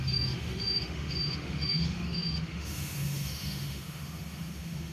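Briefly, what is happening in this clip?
Suzuki APV Arena's four-cylinder engine idling with a steady low hum, while an aerosol injection cleaner is sprayed through its straw into the throttle-body intake.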